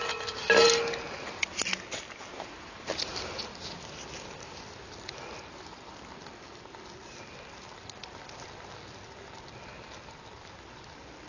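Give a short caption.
Utensils clinking and knocking against a cast iron Dutch oven while ground beef is stirred in it with a wooden spoon; several of the knocks leave a short ring from the pot.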